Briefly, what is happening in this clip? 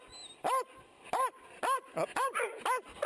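A large dog barking into a chest-mounted camera from inches away, loud and close on the microphone.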